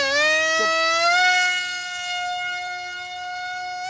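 Electric RC model jet's motor whining at full throttle as it is launched. The pitch settles after about a second and a half, and the sound grows fainter as the plane flies off.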